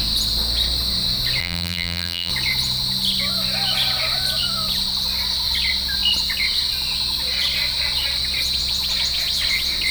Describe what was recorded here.
Birdsong, Chicken sounds, Frogs chirping, Early morning